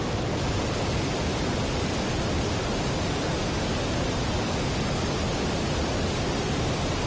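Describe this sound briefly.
Steady, loud rush of wind and engine noise from an Aeronca Chief light aircraft in cruise flight, picked up by an action camera mounted on the outside of the fuselage, so airflow over the microphone swamps any clear engine note.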